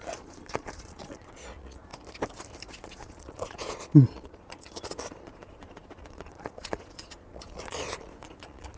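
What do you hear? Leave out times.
Close-up eating sounds: chewing and small wet clicks as rice and fried fish are eaten and mixed by hand on a plate.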